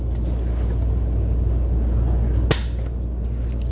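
Lock of a muzzle-loading long rifle dry-firing: a few faint clicks, then one sharp metallic snap about two and a half seconds in as the set trigger is tripped and the hammer falls on the empty gun.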